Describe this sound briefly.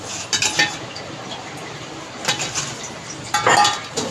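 Kitchen utensils and a steel bowl clinking while potatoes are peeled and cut by hand: scattered taps and scrapes, with a few sharp ringing metal clinks.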